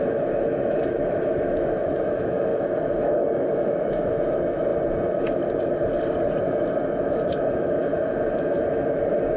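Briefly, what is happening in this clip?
Underwater ambience of a shallow winter sea: a steady low rushing of surge and waves heard underwater, with scattered faint clicks.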